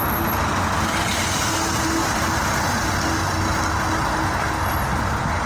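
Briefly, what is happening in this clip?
Steady background noise of distant road traffic, with a faint engine hum for much of the time.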